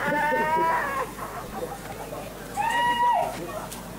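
Two drawn-out, high-pitched vocal cries from a person: a wavering one in the first second and a shorter held one about three seconds in.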